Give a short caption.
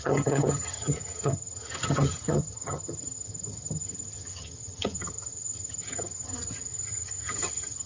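Irregular wooden knocks and clatter in short clusters.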